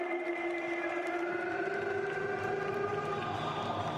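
A fan's noisemaker horn in the arena holds one long, steady note that cuts off a little over three seconds in. Fainter, higher whistle-like tones and steady crowd noise run beneath it.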